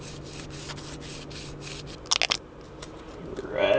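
A cloth rubbing over a van's seat base in quick repeated wiping strokes, cleaning grease off the surface with alcohol. A short cluster of sharp crackling clicks follows a little after two seconds in.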